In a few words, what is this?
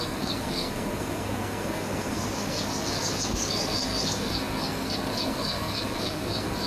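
chirping animal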